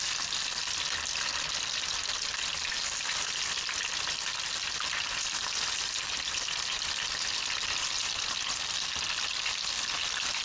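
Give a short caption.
Chicken karaage deep-frying in oil in a small pot: a steady, dense sizzle and crackle as wooden chopsticks turn the pieces.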